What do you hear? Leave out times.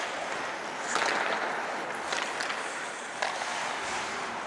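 Ice hockey skates scraping across the ice in a steady hiss, with sharp clacks of sticks hitting and passing the puck several times.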